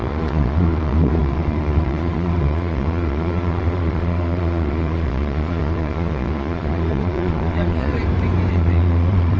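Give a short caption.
Steady low drone of a ship's engines and machinery, with faint voices talking now and then.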